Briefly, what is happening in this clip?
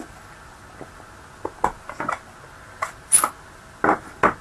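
Plastic stamp pad case and acrylic stamp block handled on a craft table: a scattered run of about ten short clicks and light knocks.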